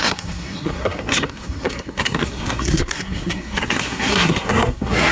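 A cardboard box being opened and handled, with irregular rustling and crackling of card and packaging, over a steady low rumble of wind on the microphone.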